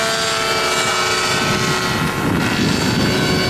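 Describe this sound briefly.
Electric motor and propeller of a 3D-printed RC scale model of the Abrams P-1 Explorer in flight: a steady whine of several tones that drifts slightly in pitch as the plane flies its circuit.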